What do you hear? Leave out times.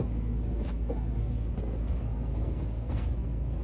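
Inside a moving truck's cab at highway speed: a steady low engine and road drone.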